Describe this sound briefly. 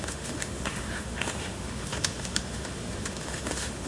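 A cat eating sardines off a plate: faint, irregular clicks of chewing and licking.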